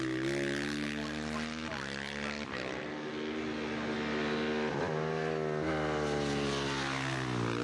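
Racing motorcycle engines accelerating hard at high revs, the pitch climbing and dropping back several times as the riders change up through the gears.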